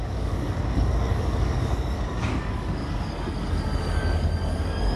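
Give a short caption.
BNSF diesel-electric freight locomotives rumbling as they roll slowly by, with a faint whine that rises and falls.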